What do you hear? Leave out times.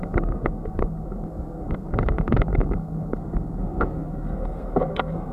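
Bicycle rolling over a concrete sidewalk: steady tyre rumble and wind noise, broken by frequent short knocks and rattles as the bike crosses the sidewalk's joints and bumps.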